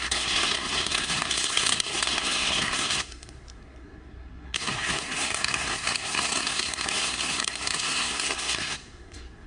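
MIG welding arc crackling in two runs: the first stops about two and a half seconds in, and the second starts a second and a half later and stops about eight and a half seconds in.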